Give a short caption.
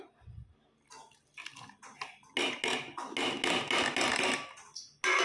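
Steel utensils clinking: a few light taps of a steel spoon in a steel bowl.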